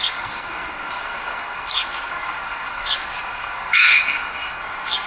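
Recording of a Eurasian magpie: one loud, short call about three and a half seconds in, over a steady hiss with a few faint short calls scattered through it.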